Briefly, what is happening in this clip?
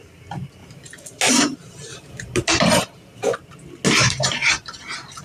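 Handling noise: scattered faint clicks.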